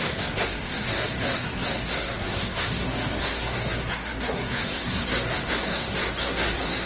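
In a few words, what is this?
chalkboard eraser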